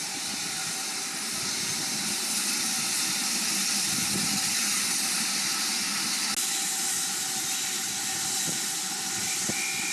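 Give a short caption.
BR Standard Class 4 2-6-4 tank locomotive 80080 running into a platform and stopping.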